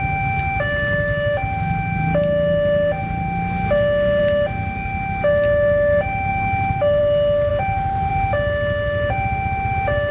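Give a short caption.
Railway level-crossing warning alarm sounding a steady two-note high-low alternation that repeats evenly while the barriers are down, with road traffic engine noise beneath.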